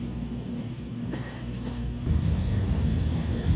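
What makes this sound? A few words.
train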